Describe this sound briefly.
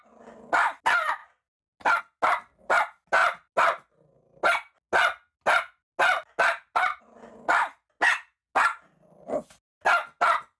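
Barking-chihuahua ringtone.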